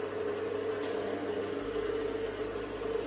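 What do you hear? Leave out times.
Electric power tools grinding rust off steel: a drill spinning a small abrasive wheel and an angle grinder with an abrasive disc, in several joined takes.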